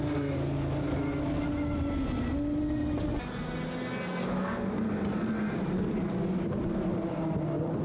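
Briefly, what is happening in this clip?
Lola-Aston Martin B09/60's naturally aspirated 60° V12 running at racing speed, its note rising and falling with throttle and gear changes.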